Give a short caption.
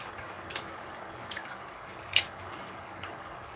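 Eating at the table: chewing and slurping of mussel jjamppong ramen.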